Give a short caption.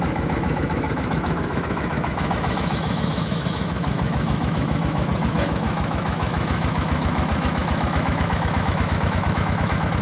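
Single-cylinder diesel engine of a homemade three-wheeled farm truck (công nông) starting.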